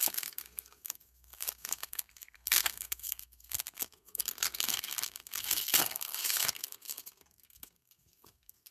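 Foil trading card pack wrapper crinkling and tearing as it is pulled open by hand, in irregular crackling bursts that die away about seven and a half seconds in.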